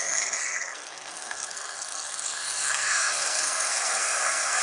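Aerosol carb cleaner spraying through a thin extension straw into a PCV valve: a continuous hiss that dips about a second in, then builds back up. The spray is flushing oil residue out through the valve in its open direction.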